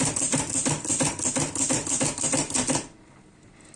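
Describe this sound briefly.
Chevron portable manual typewriter being typed on: quick runs of sharp key strikes in about six bursts, separated by short pauses.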